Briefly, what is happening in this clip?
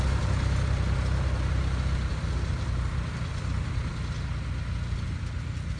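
Diesel engines of two tractors, a Steyr 8055 and a Fiat 540 DT ahead of it, running as they drive away.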